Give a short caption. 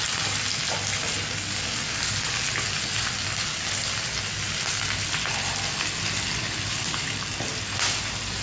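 Sliced onion, curry leaves and dry and green chilies sizzling in hot oil in a wok, a steady hiss.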